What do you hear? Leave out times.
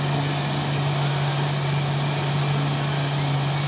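Tracked rice combine harvester's engine and threshing machinery running steadily under load as it creeps through lodged rice. A loud, even low hum with a thin high whine above it.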